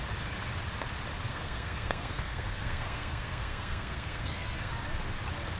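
Steady rushing-water hiss with a fluttering low wind rumble on the microphone, a few faint clicks, and one short high beep about four seconds in.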